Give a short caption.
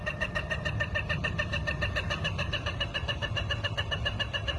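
Rooster crowing one very long, unbroken crow.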